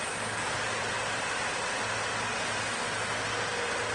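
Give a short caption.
Logging truck's diesel engine running steadily, with a constant drone and a faint steady whine over it.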